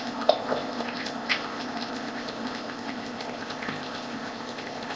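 Mushroom sauce simmering in a skillet on an induction cooktop: a faint, steady bubbling sizzle over a low steady hum, with a sharp click about half a second in.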